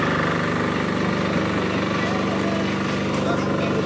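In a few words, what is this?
engine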